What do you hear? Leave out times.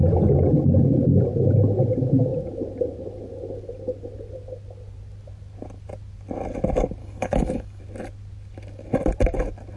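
Muffled water rumble and sharp knocks and clicks heard through an underwater camera's housing as it sinks and is dragged along with the fishing magnet on its rope.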